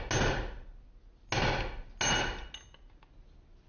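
Hammer striking a pin punch four times, sharp metallic blows that each ring and die away: two close together near the start and two more about one and a half seconds in. The punch is driving a stubborn taper pin out of a gear shaft in a 1950 LeBlond Regal lathe's apron, and the pin has just begun to move.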